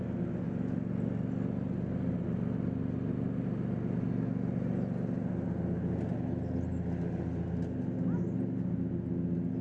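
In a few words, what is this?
motor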